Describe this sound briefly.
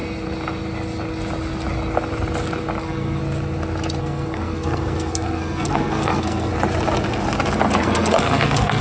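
Pininfarina Battista electric hypercar rolling slowly across a gravel car park toward the microphone. Its tyres crunch on the loose stones with a steady low hum under them.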